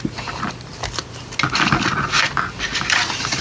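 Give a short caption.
Hands pushing a metal brad through a paper pocket and a ViewMaster reel and working it into place.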